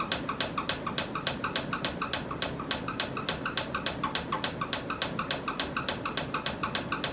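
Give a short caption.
Hunter Coastal Breeze 44-inch ceiling fan running at speed.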